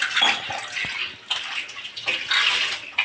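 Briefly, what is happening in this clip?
Irregular splashing of water with pots and utensils clinking against each other: washing up in the kitchen.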